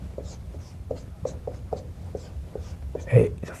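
Marker pen writing on a whiteboard: a run of short, quick strokes, about three a second, as letters are drawn.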